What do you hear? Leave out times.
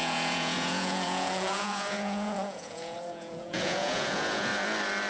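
Several rally cars on a loose gravel stage, one after another, engines revving hard with pitch that climbs and drops sharply at each gear change and lift-off as they slide through the corners.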